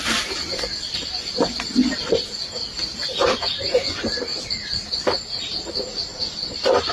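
A steady, pulsing high-pitched insect chorus of jungle crickets. Over it come scattered snaps and rustles of leaves and twigs in the undergrowth as an Asian elephant walks through it. The loudest crack comes about seven seconds in.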